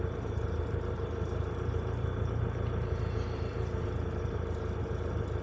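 Heavy diesel engine running steadily, a low even drone heard from inside a truck cab.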